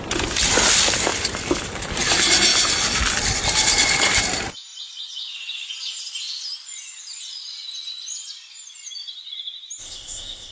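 Dense outdoor noise full of crackles and rustling. About four and a half seconds in it cuts to birds chirping, high and thin. Near the end a fuller sound starts up.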